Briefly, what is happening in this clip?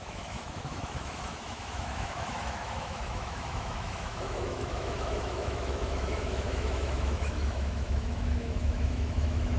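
A bus running along a road, heard from aboard.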